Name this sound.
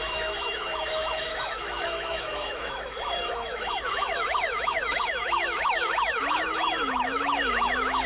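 siren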